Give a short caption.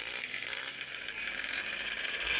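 Racing snowmobile's two-stroke engine running hard at steady high revs: a loud, high-pitched drone that holds almost unchanged throughout.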